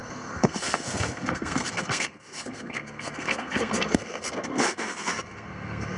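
Clattering, rustling handling noises over a low running engine. From about five and a half seconds in, the Chevrolet Epica's 2.5-litre X25D1 straight-six is heard idling steadily.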